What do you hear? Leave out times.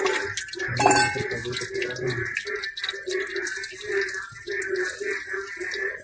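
Pumpkin fritters deep-frying in hot oil in an aluminium wok: steady sizzling with dense crackling.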